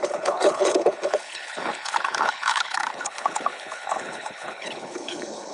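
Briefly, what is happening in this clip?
Fast, sped-up clatter of carpentry: sharp shots of a pneumatic framing nailer driving nails through OSB gusset plates into 2x6 roof trusses, mixed with the knocks of lumber being handled.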